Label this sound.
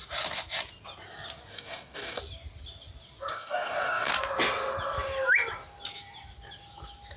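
rooster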